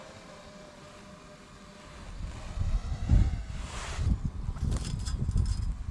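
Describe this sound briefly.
Small camp wood stove and enamel pot being worked: scattered clicks and scrapes of a spoon stirring thick porridge and of sticks being fed to the stove.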